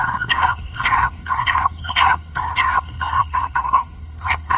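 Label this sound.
barbet chick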